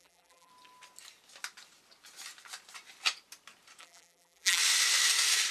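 Light clicks and taps of the robot's metal body being handled, then near the end the toy robot's small battery motor and gear train whirring loudly for about a second.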